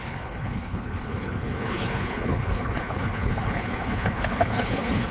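Car cabin noise while driving: a steady low rumble of engine and tyres on the road, with a few faint ticks in the second half.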